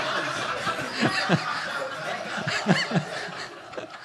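A room full of people laughing together, with a man's chuckles rising out of it twice, dying down near the end.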